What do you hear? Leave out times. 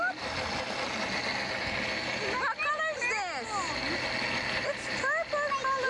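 Countertop blender running steadily at full speed, blending berries, milk and water into a liquid purple mix.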